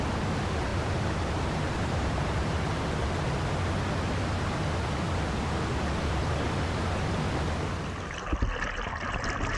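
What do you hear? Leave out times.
Shallow beck water rushing steadily over stones.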